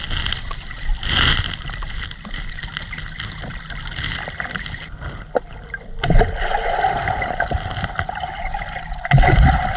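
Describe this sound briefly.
Creek water heard underwater through a GoPro's waterproof housing: a muffled low rumble and wash of current, with a few dull knocks.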